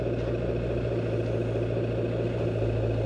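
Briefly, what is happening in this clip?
Large radio-controlled hydraulic excavator running as it digs and loads a truck: a steady machine hum whose loudness and tone shift as the hydraulics work.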